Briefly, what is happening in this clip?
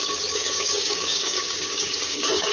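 Pieces of taro root (arbi) frying in hot mustard oil in an aluminium pressure-cooker pot.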